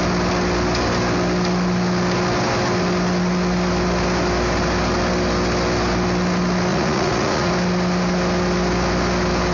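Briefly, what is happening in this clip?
SAC F60 window-making machine running steadily, with a constant drone and several steady tones from its spinning motors and cutters.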